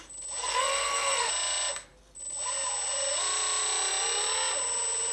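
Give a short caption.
Electric motor and hydraulic pump of a 1:14 scale RC4WD Bobcat R350 compact track loader model whining in repeated runs, about seven in all, with short gaps between them. The pitch sags and rises within each run as the hydraulics tilt the bucket.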